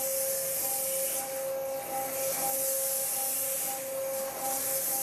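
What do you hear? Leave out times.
Flow Mach 3 CNC waterjet cutting, its high-pressure jet hissing loudly over a steady machine whine.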